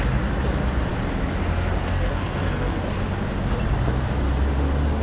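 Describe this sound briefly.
Road traffic noise.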